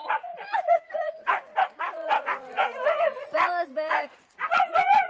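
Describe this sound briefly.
Siberian huskies vocalizing in a run of short, wavering, yodel-like yips and whines, one call after another.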